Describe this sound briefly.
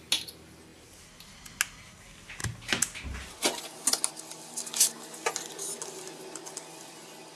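Scattered light clicks and taps of small repair tools against a phone and its parts as it is taken apart.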